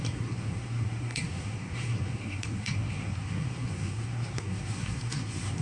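Hands working yarn through the warp strings of a cardboard loom and pressing the rows down: faint handling sounds with small scattered ticks and two sharper clicks about one and two and a half seconds in, over a steady low hum.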